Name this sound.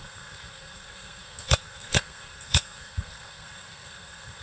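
computer mouse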